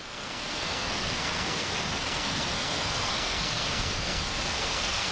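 Torrential wind-driven rain and strong thunderstorm downburst wind in the trees: a loud, steady rush that swells over the first second, with wind buffeting the microphone.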